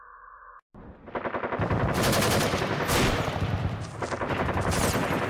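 Machine-gun fire: long, loud, rapid bursts of automatic gunfire that start suddenly about half a second in, after a steady high drone cuts off.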